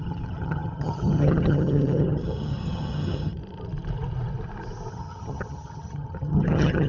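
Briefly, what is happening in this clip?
A scuba diver breathing through a regulator underwater: a hissing inhale through the regulator.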